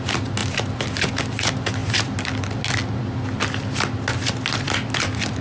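Tarot cards being shuffled by hand: a quick, irregular run of card flicks and snaps, several a second.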